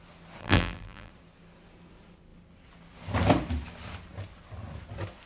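A single sharp knock about a second in, then a run of rustles and soft bumps as a cloth towel is handled against the base of a front-loading washing machine.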